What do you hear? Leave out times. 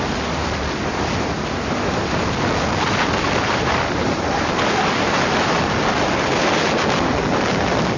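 Wind buffeting the camera microphone on a motorcycle riding at highway speed: a loud, steady rush that covers any engine sound.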